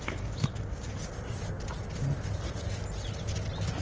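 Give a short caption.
Great Pyrenees puppies and a person moving about on thin snow over frozen, muddy ground: scattered small footfalls, scuffs and rustles over a low steady rumble.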